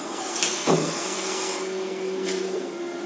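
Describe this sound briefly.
AGFA Drystar 5302 dry film printer running with a steady mechanical hum and a held tone.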